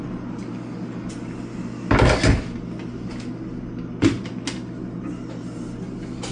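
Plastic blender jar knocked against the counter and blender base: two heavy knocks about one and a half seconds in, a single sharp click a couple of seconds later, and a brief rattle near the end, over a steady low hum.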